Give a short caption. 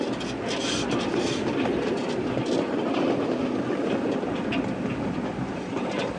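Miniature railroad passenger cars rolling along the track: a steady rumble of small steel wheels on rail, with scattered clicks over the rail joints.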